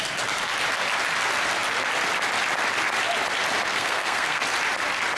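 Audience applauding, setting in at once and holding steady.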